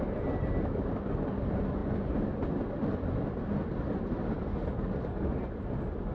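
Passenger train running on the rails: a steady, loud low rumble of wheels on track with faint scattered clicks.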